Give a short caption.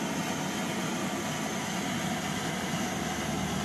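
Copper blowtorch burning steadily with an even rushing flame, held against a goat carcass to singe off its hair.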